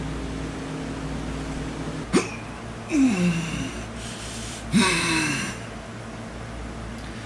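A man gives two drawn-out 'aah' sounds, each falling in pitch, a couple of seconds apart. Before them a steady hum ends with a sharp click.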